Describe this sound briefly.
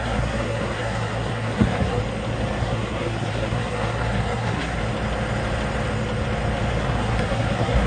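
Freightliner tow truck's diesel engine running steadily while its winch drags a pickup up out of a ditch, with a few sharp knocks along the way.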